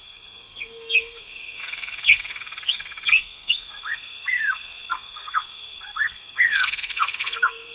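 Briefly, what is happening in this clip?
Tropical rainforest ambience: many birds chirping and whistling in short, quick calls over a steady high-pitched insect drone.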